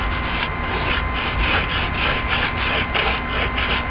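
Paintbrush being wiped off on paper, a rhythmic rubbing of about three to four strokes a second.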